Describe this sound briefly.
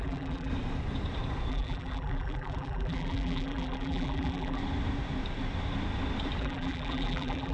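Junak M12 motorcycle engine running steadily while riding at an even speed, with road and wind noise.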